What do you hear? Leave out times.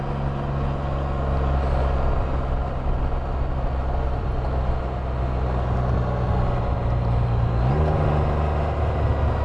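Can-Am Spyder three-wheeler's engine running steadily at a low town speed.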